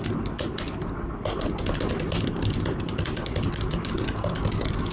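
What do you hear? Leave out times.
Typing on a physical keyboard attached to a tablet: a fast, steady run of key clicks, with a couple of brief pauses.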